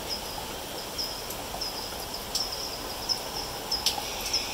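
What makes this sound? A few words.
chirping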